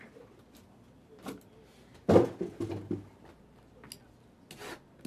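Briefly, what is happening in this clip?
Sealed Panini Obsidian hobby boxes of trading cards being handled, rubbing and sliding against each other.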